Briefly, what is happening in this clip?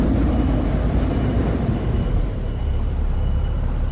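Street traffic.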